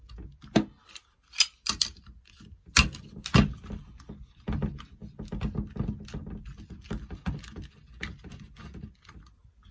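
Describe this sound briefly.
Steel cylinder studs being screwed into a motorized bike engine crankcase with locking pliers: irregular metallic clicks and clinks of the pliers' jaws and handles on the studs, with a few sharper knocks.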